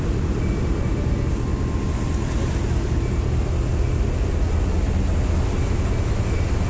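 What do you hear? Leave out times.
Harbour ferry's engine running steadily under way: a loud, even low drone with a fine rapid pulse, with a hiss of water and wind over it.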